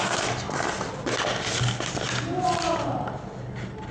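A sheet of paper rustled and handled right against the microphone: a run of irregular crinkling scrapes and clicks that dies away near the end.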